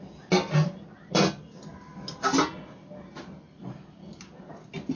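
A few light, scattered knocks and clicks at irregular intervals over quiet room tone.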